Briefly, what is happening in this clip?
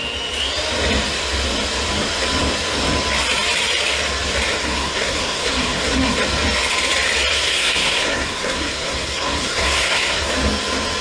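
Electric hand mixer whipping coconut cream in a plastic bowl.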